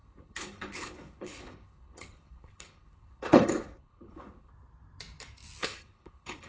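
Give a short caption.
Ratchet wrench clicking in short quick runs, mixed with scattered metal clinks and knocks as tools and parts touch.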